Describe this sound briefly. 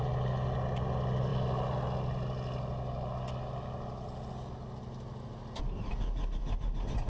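Steady engine drone on an airport ramp, fading slowly.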